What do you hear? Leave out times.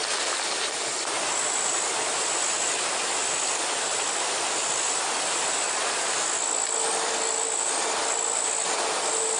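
An insect chirping.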